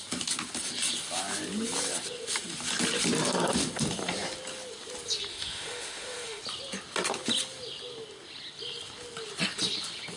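A dove cooing over and over in the background, with a loud rustling stretch about three seconds in and a couple of sharp knocks about seven seconds in.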